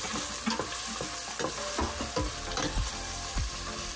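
Whole spices (bay leaf, cardamom, cinnamon) sizzling as they fry in a pot, the first stage of a curry, while a spatula stirs them with repeated sharp clinks and scrapes against the pot.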